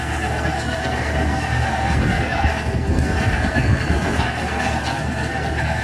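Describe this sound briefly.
Erin TD125T (Fintec 540) mobile screener's Deutz diesel engine running steadily alongside a working wheel loader, whose reversing alarm beeps on and off.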